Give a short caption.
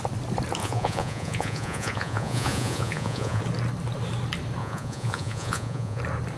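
Boxer bitch licking and mouthing her newborn puppy to clean it after whelping: irregular wet licking and smacking clicks, over a steady low hum.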